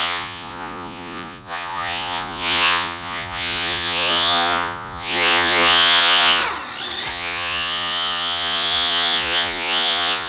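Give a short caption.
Arrma Felony 6S brushless RC car's electric motor and drivetrain whining as it is run hard, rising sharply in pitch under throttle and dropping off again several times.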